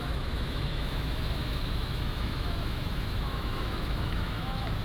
Zhongshan Rd., Donggang Township - Next to the bus stop
Next to the bus stop